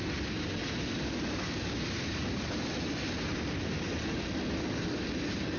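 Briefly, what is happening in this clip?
Freight train cars rolling steadily past on the rails, a continuous rumble of steel wheels on track.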